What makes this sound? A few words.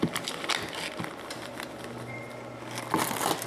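plastic wrap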